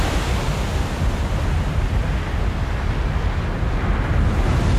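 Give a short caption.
Rough sea.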